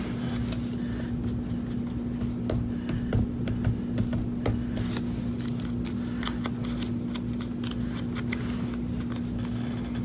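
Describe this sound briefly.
Paper and vellum pieces being handled on a craft cutting mat: faint scattered rustles and light taps, a few sharper ticks among them, over a steady faint hum.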